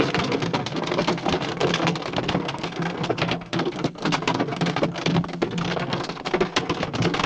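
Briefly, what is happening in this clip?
Hail and rain pelting a car's windshield and roof, heard from inside the car.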